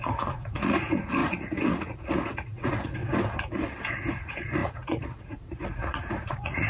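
A Pringles Multigrain crisp being bitten and chewed: faint, irregular crunching, several crunches a second.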